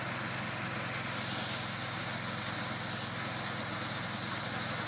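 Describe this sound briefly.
Homemade bandsaw mill's small gas engine running steadily under load while the band blade saws through a black walnut log.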